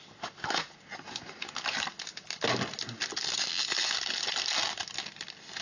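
A Panini Prizm Premier League trading-card box torn open and its pack wrapper crinkled as the cards are pulled out. It is a faint, irregular run of tearing and crackling that grows busier towards the end.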